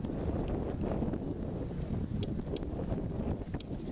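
Wind buffeting the microphone: a steady low rumbling noise, with a few faint clicks.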